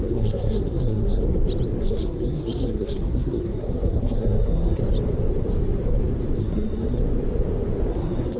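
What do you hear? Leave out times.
Wind blowing through the open doors and sagging window frames of an old wooden shack, a steady low rush. Swallows chirp over it in quick short notes.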